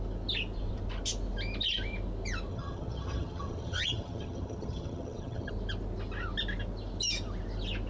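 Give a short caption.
Lovebirds chirping: short, sharp, high chirps come irregularly and sometimes in quick clusters.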